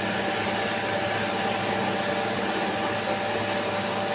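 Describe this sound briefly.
Speedboat engine running steadily under way.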